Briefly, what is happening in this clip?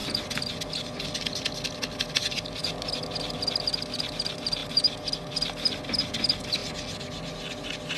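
Melamine sponge rubbed rapidly back and forth over the glass of an iPhone LCD panel, scrubbing off leftover polariser glue. It makes several spells of quick, high squeaky rubbing strokes.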